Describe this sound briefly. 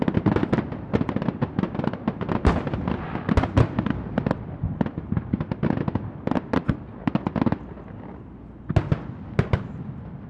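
Dense barrage of aerial firework shells bursting in rapid succession, many bangs overlapping.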